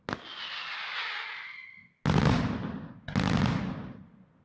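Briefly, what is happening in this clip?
Aerial firework shells bursting in a display: a series of sharp, loud bangs, often two or three in quick succession.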